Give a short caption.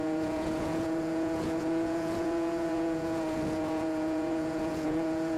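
Propeller and motor of an RC model plane droning steadily at cruise throttle, heard from a camera mounted right behind the propeller.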